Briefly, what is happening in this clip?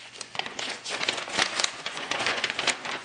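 A folded sheet of paper being unfolded and opened out, crinkling and rustling.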